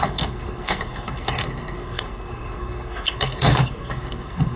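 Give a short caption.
Honda GL1200 Gold Wing clutch plates, steel and friction, clinking against each other as they are handled and lifted off the stack.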